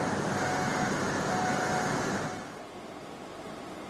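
Steady industrial hum and hiss of a steel mill. It stops about two and a half seconds in, leaving near silence.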